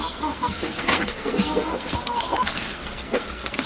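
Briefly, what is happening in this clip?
Chickens clucking.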